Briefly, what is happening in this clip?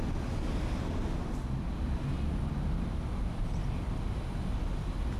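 Wind buffeting the microphone in a steady low rumble.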